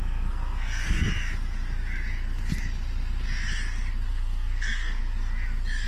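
A large flock of crows cawing, with a fresh burst of harsh calls roughly every second, over a steady low rumble.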